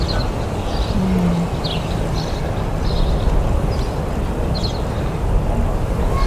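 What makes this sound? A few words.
bird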